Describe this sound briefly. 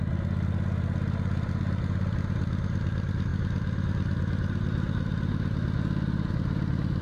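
Small lawn-tractor engine running steadily as a six-wheeled off-road lawn mower is driven over rough ground.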